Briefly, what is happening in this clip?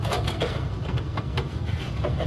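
Sheet-metal wiring cover plate being worked off a bathroom exhaust fan housing: repeated clicks, knocks and clatter of metal, with short squeaky scrapes, over a steady low hum.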